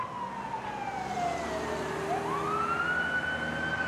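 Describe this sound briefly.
Fire engine's siren on a slow wail: the pitch climbs quickly.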